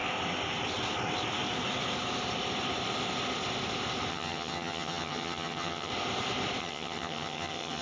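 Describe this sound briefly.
A steady mechanical drone with a hiss, even in level throughout.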